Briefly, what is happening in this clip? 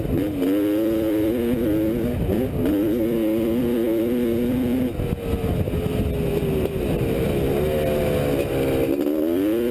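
1985 Honda CR500's single-cylinder two-stroke engine under load, ridden off-road, its revs climbing and dropping over and over.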